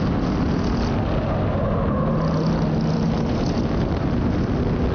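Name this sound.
race car engine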